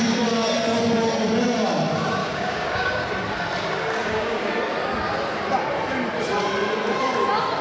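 People talking in a large, echoing hall, with a few dull thumps about halfway through.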